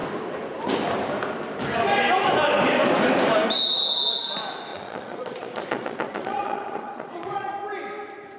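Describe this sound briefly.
Basketball game in a gym.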